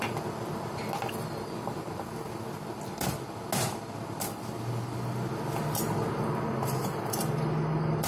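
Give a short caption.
Large kitchen knife chopping coconut flesh on a cutting board.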